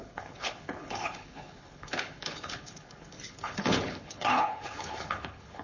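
Kitchen clatter: scattered knocks and clinks of dishes and things being handled at a counter and refrigerator, the loudest about four seconds in.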